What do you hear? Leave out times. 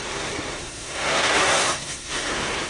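Brittle, fragile cornstarch crunchies being crushed and crumbled, a string of gritty, crunchy bursts.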